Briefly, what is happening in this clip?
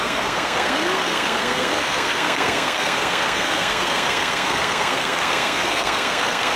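Shallow mountain stream running over rocks.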